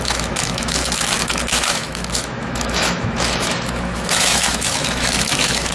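Clear plastic packaging bag crinkling and crackling as it is handled and worked open, in irregular bursts with a louder flurry about four and a half seconds in.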